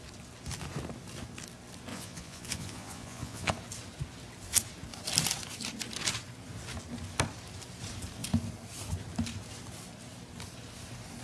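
Thin Bible pages being leafed through close to a pulpit microphone: faint scattered rustles and soft clicks, with the busiest rustling about halfway through.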